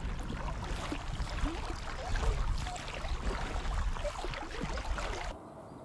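Water splashing and gurgling around a paddled inflatable boat, with a strong low rumble. About five seconds in it cuts abruptly to a much quieter scene with a bird's repeated high chirps.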